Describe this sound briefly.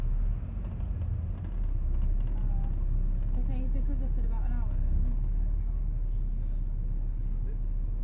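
Steady low rumble of a moving double-decker bus, heard from its upper deck, with indistinct voices now and then.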